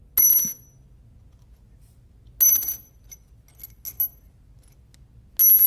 Sound effects > Objects / House appliances
item drop nails individually on cold floor
Dropping large nails individually on a cold floor. Recorded with Zoom H2.
cold, drop, impact, floor